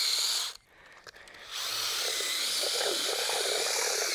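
Handheld drill with a mixing paddle churning anchoring cement in a 5-gallon bucket. It runs steadily with a motor whine, stops for about a second near the start, then runs again.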